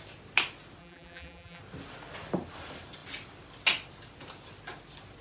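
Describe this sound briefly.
Playing cards being handled and dealt onto a tabletop: a string of light, irregular snaps and slaps.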